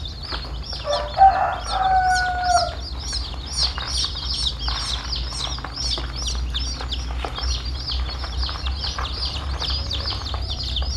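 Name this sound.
chicks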